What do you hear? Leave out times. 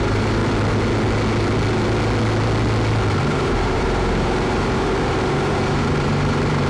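Royal Enfield Bullet 500's single-cylinder engine running under way, its pitch stepping up and down several times with throttle changes, under a constant rush of wind and road noise.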